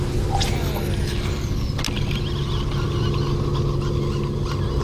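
Electric bow-mounted trolling motor running with a steady low hum, and a single sharp click about two seconds in.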